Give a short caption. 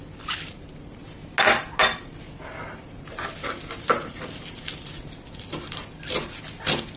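Kitchen knife chopping fresh parsley on a plastic cutting board.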